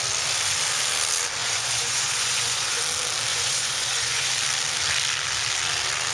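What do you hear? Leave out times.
Engines of several demolition derby cars running together, a steady loud mix of engine noise with no single event standing out.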